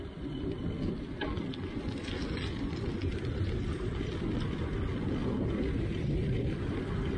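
Wind rumbling on the microphone of a camera riding along on a moving bicycle, with one short click about a second in.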